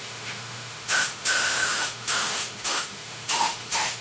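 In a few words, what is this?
aerosol spray can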